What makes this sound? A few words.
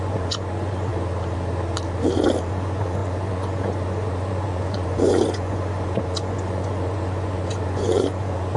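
slurping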